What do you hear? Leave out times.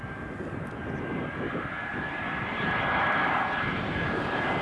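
Airbus A319's CFM56 turbofan engines at approach power as the jet passes low overhead on final approach.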